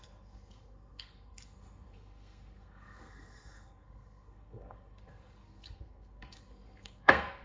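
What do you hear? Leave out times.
A man sipping and swallowing beer, with small wet mouth clicks and soft gulps.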